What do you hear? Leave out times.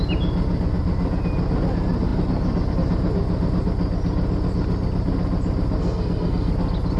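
A narrowboat's engine running steadily at an even, rapid low beat as the boat moves along.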